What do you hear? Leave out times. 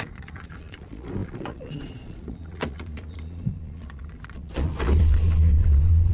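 Keys jingling and clicking in the ignition.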